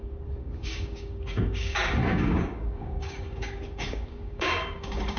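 Soft knocks and rustling of hands and the table sheet, then, about four and a half seconds in, an Arthrostim handheld adjusting instrument starts up on the lower back: a rapid, even mechanical tapping with a steady hum underneath.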